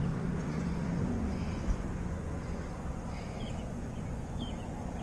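A car engine idling nearby over outdoor traffic noise. Its steady hum changes and fades slightly a little over half a second in.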